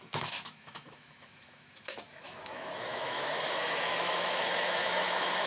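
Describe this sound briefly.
A few knocks.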